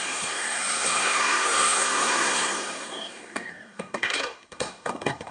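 Tineco A10 cordless stick vacuum's motor running in handheld mode with a steady whine, its attachment held on the hard surface by suction. About two and a half seconds in it is switched off, and the whine falls in pitch as the motor spins down. Several clicks and knocks follow as the vacuum is handled and stood upright.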